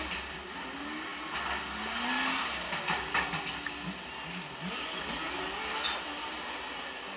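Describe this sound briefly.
Truck engine noise with a steady low rumble, its pitch rising and falling in short sweeps again and again, with a few brief clicks.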